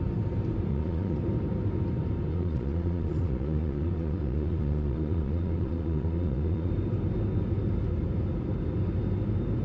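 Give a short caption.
Cabin noise of a jet airliner in flight, heard from a window seat over the wing: the turbofan engine and the airflow make a steady low rumble, with a faint steady whine above it.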